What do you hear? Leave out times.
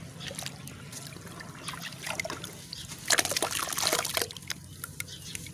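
Soaked charcoal chunks squeezed and crumbled by hand in a tub of water: sloshing, dribbling and splashing mixed with soft gritty crumbling.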